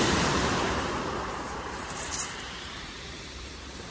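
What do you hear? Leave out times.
Small waves breaking on a shingle beach.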